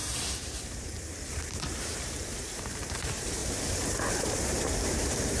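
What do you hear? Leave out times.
Tent fabric rustling as the tent door is opened.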